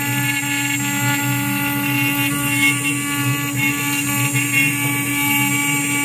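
DIY CNC router's spindle running with a steady whine as the machine pockets a wooden board, the bit cutting wood while the gantry carries it along the toolpath.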